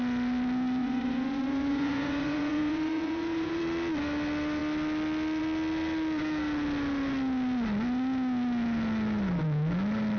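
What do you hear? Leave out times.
Motorcycle engine heard from an onboard camera while lapping a race track, with wind rush over the microphone.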